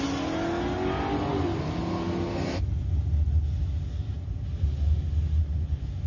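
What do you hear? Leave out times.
Drag cars' engines: one accelerating away down the track with rising pitch.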